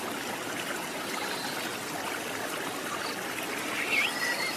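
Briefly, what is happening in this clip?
A shallow rocky river flowing steadily over stones, a constant trickling and running of water. A few short high notes stand out now and then.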